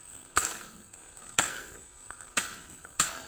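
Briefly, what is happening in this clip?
A blade hacking at bamboo stems.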